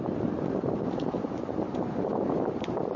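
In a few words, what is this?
wind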